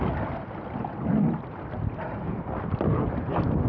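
Water splashing and sloshing around the hull of a Laser 2 dinghy just righted after a capsize, with wind buffeting the microphone. There is a sharp knock on the boat about three seconds in.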